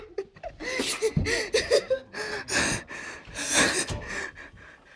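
Young people's voices: breathy gasps and bursts of laughter with short, unclear vocal sounds between them.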